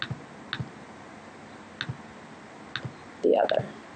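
Four faint, separate computer mouse clicks, each a quick double tick of the button going down and coming back up, spread over about three seconds as files are picked in an open-file dialog.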